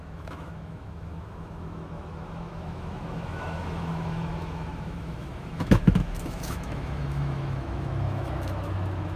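Low steady hum of a vehicle engine running, heard from inside the car's cabin, with a quick cluster of sharp clicks about five and a half seconds in.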